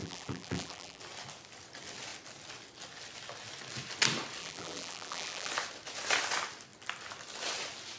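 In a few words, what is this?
plastic bag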